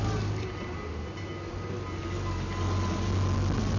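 Freshly overhauled petrol engine of a 1937 Leyland FTA3 fire engine running while it drives, a steady low drone with a faint whine over it, growing louder about three seconds in.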